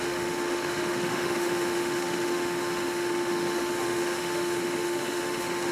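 Vertical metal-cutting bandsaw running and sawing through a clamped metal plate: a steady machine hum with a constant whine over it.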